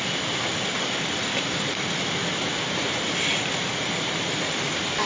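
Shallow river flowing over rocks: a steady rush of water.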